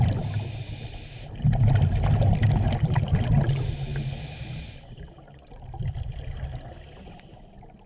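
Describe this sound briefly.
Scuba diver breathing through a regulator underwater.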